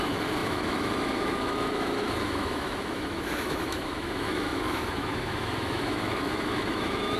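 Motorcycle engine running steadily while riding slowly in city traffic, with the hum of surrounding road traffic.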